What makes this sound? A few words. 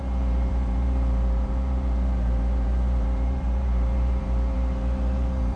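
excavator engine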